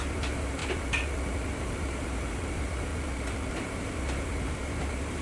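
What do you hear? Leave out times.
Metal ladle clanking and scraping against a wok in irregular bursts, over the steady low roar of a gas wok burner and kitchen ventilation.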